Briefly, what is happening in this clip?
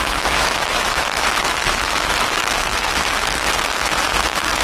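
Steady rain falling, its drops making many small ticks on a surface.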